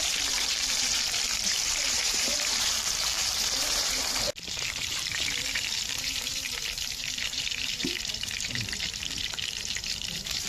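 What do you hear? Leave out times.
Katla fish pieces sizzling as they fry in hot oil in a metal kadai, with a steel spatula scraping and clicking against the pan as the pieces are turned.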